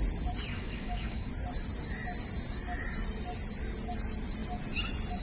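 A steady, high, unbroken drone of insects, with a short note repeated evenly about every half second and a few faint chirps underneath.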